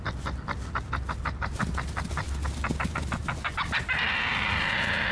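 Badgers chittering: a rapid run of short calls, about seven a second, growing louder, then a longer harsh, noisy call for about a second and a half near the end.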